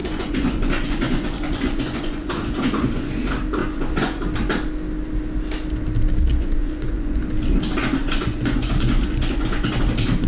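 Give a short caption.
Typing on a computer keyboard.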